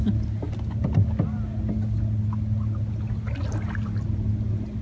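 A steady low hum runs through, with light water lapping and small scattered knocks against a kayak hull.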